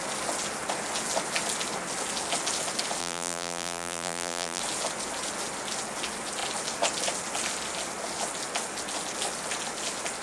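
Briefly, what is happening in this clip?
Steady rain falling, with many individual drops striking a hard surface as sharp little ticks over an even hiss.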